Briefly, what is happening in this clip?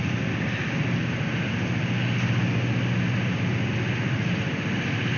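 Steady low drone of heavy port machinery running during container unloading, with an even hiss over it and no sudden knocks.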